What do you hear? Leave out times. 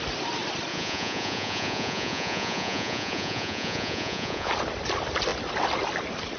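Small waves lapping and washing over shallow water at the shore, with wind on the microphone.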